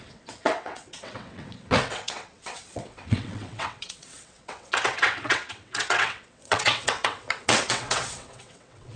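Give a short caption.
Nail polish bottles being picked through and set down: irregular clinks, knocks and short rattles of small bottles against each other and a hard surface.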